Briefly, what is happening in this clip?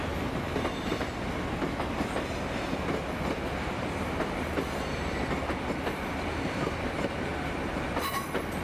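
A High Speed Train with Class 43 diesel power cars runs out over curved pointwork, its engines humming steadily. Its wheels squeal on the curves and clack over the rail joints.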